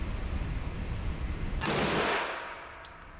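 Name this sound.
derringer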